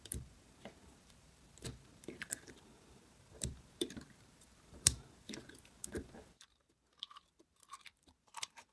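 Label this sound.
slime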